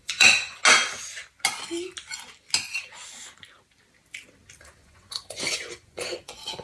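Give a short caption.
A metal spoon clinking and scraping on a ceramic plate, mixed with close-up chewing of salad as someone eats.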